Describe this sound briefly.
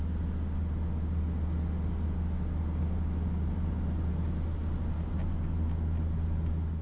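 Steady low drone of a moving road vehicle: engine and tyre noise with a constant low hum.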